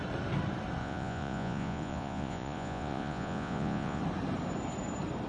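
Household waste baler running, a steady machine hum during its automatic pressing cycle.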